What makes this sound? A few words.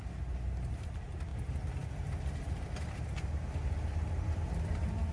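car interior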